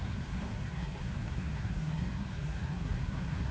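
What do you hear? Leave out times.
Wind buffeting the microphone: a low, uneven rumble.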